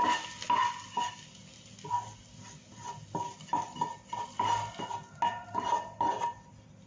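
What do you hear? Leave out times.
A wooden spatula scraping and knocking sautéed leek and celery stalks out of a nonstick frying pan into a pot of broth: a quick, irregular run of short knocks and scrapes, each with a brief metallic ring.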